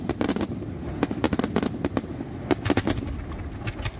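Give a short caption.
Fireworks display: aerial shells launching and bursting in quick succession.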